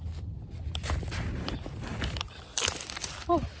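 Crinkling and rustling of a foil drink pouch as it is held and sipped from, with scattered small clicks, a brief sharper crinkle about three seconds in, and a low steady rumble under it all.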